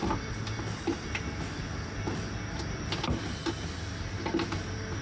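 Irregular light clicks and knocks as plastic and metal parts are handled and pushed into place inside a car's wheel well, over a steady low hum. The loudest knock comes a little past three seconds in.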